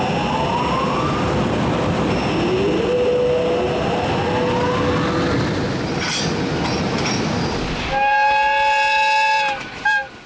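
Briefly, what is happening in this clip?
EH500 electric locomotive hauling a container freight train across a steel river bridge: loud running rumble and wheel clatter with rising electric motor whines.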